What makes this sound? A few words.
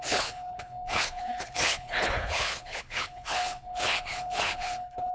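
breathing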